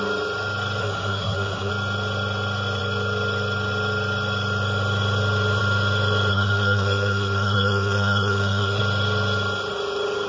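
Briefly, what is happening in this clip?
Split-phase induction motor running unloaded with a steady electrical hum.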